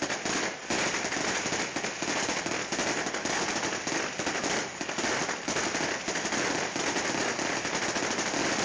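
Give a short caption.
Fireworks display: a loud, dense, unbroken barrage of cracks and bangs from many fireworks going off at once, with only brief dips.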